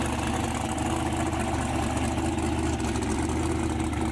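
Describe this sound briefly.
Supercharged V8 hot-rod engine idling steadily.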